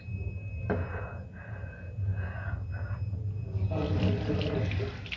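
A person hawking and gagging during deep tongue scraping: a few short throaty bursts. From about three and a half seconds in, a water tap starts running.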